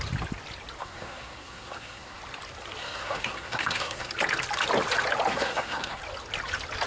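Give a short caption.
Water trickling and splashing around a wooden canoe under way downstream.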